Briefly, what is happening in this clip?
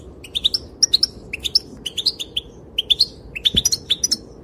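Female European goldfinch calling.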